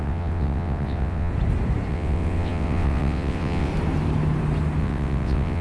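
Steady traffic noise from an elevated road, with a vehicle's low engine drone joining about three seconds in. Faint short bird chirps sound over it.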